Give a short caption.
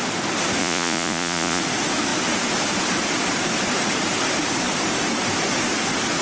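Debris flow of mud and rock moving down a morainic slope: a loud, steady rushing noise without a break.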